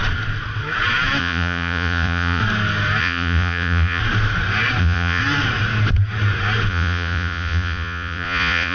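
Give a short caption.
Racing snowmobile engine running hard, its pitch rising and falling again and again as the throttle is worked, heard from a helmet-mounted camera.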